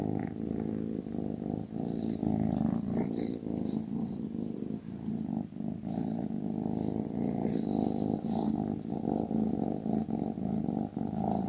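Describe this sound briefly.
Tabby kitten purring steadily, without a break.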